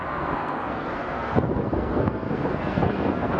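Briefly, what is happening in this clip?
Steam locomotive passing close by under heavy steam and smoke: a steady rush of exhaust and running noise, with wind buffeting the microphone.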